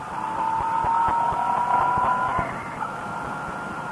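Yamaha FZ-09 motorcycle engine heard faintly as a thin whine that rises slightly in pitch as the bike accelerates, then fades near three seconds in.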